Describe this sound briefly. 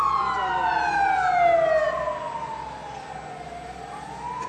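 Emergency-vehicle sirens wailing, two of them sweeping up and down out of step.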